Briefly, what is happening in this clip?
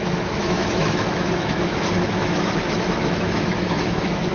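Wave soldering machine running: a steady mechanical noise with a low hum underneath.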